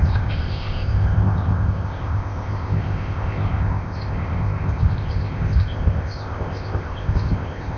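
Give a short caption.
Wind buffeting the microphone: a steady low rumble with a hiss above it.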